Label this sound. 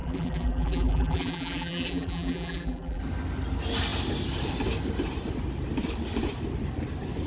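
passenger train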